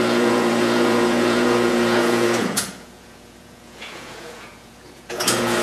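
Powered hydraulic pump of a shop press running with a steady hum while pressing a new bearing into the eye of an excavator boom cylinder. It cuts off with a click a little under three seconds in, then clicks back on and runs again about two and a half seconds later.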